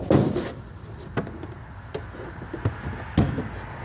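A few sharp plastic clicks and knocks as a plastic trim piece in a car's front wheel well is worked loose and pulled out by hand, the loudest just after the start and about three and a half seconds in.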